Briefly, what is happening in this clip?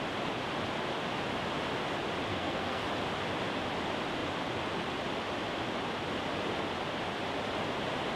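Creek water rushing steadily over a shallow riffle, a loud, even rush.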